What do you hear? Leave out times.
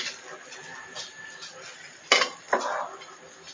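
Metal spatula scraping and knocking against a honeycomb-textured wok while stirring saucy chicken and long beans.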